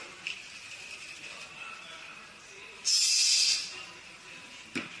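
A lifter's sharp, loud hissing exhale through the teeth, lasting under a second about three seconds in, as he strains under a 230 kg barbell squat. A short knock follows near the end.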